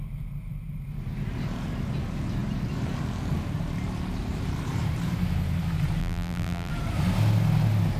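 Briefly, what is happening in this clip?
Chevy Silverado 2500's 6.0-litre V8 on open exhaust revving hard and unevenly as the truck works through deep mud.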